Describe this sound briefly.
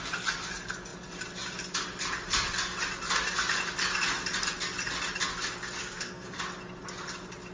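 Red plastic cups on a hanging parrot toy clattering and knocking together as a white-bellied caique bats and pulls at them.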